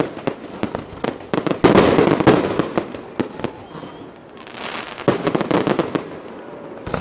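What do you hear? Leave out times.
Fireworks display: aerial shells bursting in an irregular string of loud bangs, with some stretches of rapid, overlapping bursts.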